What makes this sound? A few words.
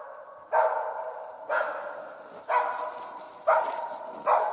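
dog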